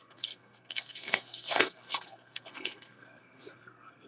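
Foil wrapper of a baseball card pack being torn open and crinkled, a run of crackling rips over the first three seconds.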